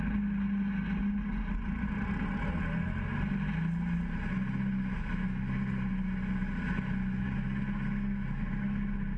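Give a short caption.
Valtra N101 tractor's diesel engine running steadily under way while plowing snow.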